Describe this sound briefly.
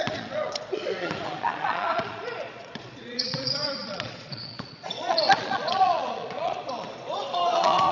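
A basketball bouncing on a hard court, repeatedly, amid people shouting and talking over each other.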